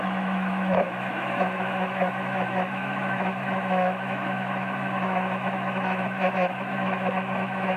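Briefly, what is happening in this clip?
Electric blender motor running steadily with a constant hum, whipping a jar of garlic sauce.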